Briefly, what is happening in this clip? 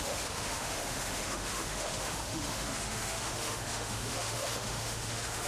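Two-man sprint kayak paddles splashing hard in the opening strokes of a race, a dense rush of churned water.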